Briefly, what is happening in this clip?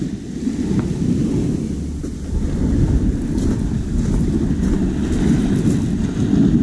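Sea waves breaking and washing over a shingle beach, mixed with wind buffeting the microphone.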